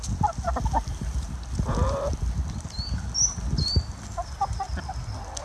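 Backyard hens clucking in short, scattered calls as they peck at food scraps, with a few brief high chirps mixed in.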